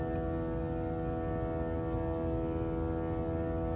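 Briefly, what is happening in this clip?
An Airbus A321's IAE V2500 turbofan engines heard from inside the cabin: a steady drone over a low rumble, with a chord of many steady tones that neither rise nor fall.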